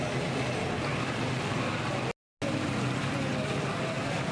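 Fish deep-frying in hot oil in a large iron karahi: a steady sizzle that drops out for a split second about two seconds in.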